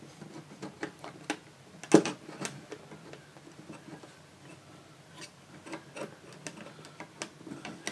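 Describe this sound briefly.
Scattered light clicks and taps of metal parts being handled as an oscilloscope plug-in's metal back panel is fitted onto its frame.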